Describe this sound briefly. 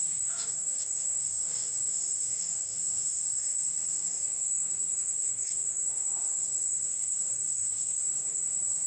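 Continuous high-pitched insect trill, steady and unbroken.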